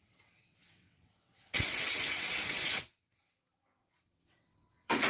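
Compressed-air blow gun on a coiled hose blasting air at an embroidery machine's circuit board to dry off cleaner used on an oily liquid. One loud hiss about a second and a half long starts about two seconds in, and a second blast starts near the end.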